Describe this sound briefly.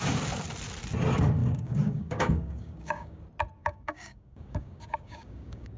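Cooking sounds: a utensil clinking against a glass mixing bowl several times, some strikes ringing out, and stretches of sizzling from chicken drumsticks on a grill grate.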